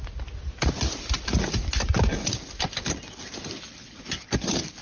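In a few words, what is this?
brush rustling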